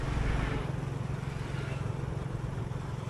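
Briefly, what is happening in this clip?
A motor vehicle travelling along a road: a steady engine hum under road and wind noise, with a few brief swishes.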